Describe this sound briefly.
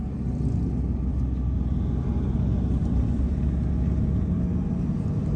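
Steady engine and road rumble of a moving vehicle, heard from inside the cabin.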